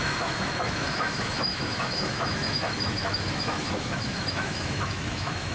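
Queensland Rail BB18¼ class steam locomotive and its train passing close by at speed, wheels clicking rapidly over the track with a steady high-pitched whine above.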